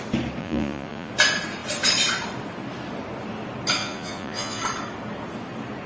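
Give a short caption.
Hard clinks and clicks of small fittings knocking against a ceramic toilet bowl as the seat-hinge fixings are worked into place.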